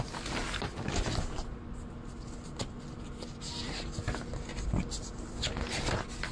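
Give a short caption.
Paper magazine pages being handled and turned: faint, irregular rustling and crinkling with sharp little clicks, in two clusters with a quieter gap between them.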